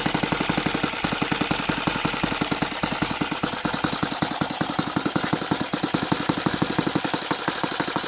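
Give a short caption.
Saito FG-36 four-stroke gasoline model aircraft engine on CH Ignitions CDI, swinging an 18x6 propeller at a low idle of about 1300 rpm, its firing beat even.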